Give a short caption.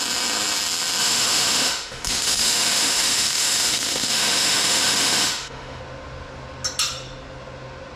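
MIG welder arc running in short welds.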